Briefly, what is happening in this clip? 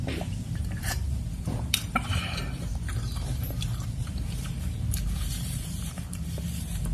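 Chewing and small mouth sounds of a person eating, with scattered clicks.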